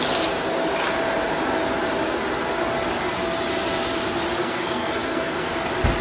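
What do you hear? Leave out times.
Shark Apex upright vacuum running steadily with a constant whine as it is pushed over a bare concrete floor.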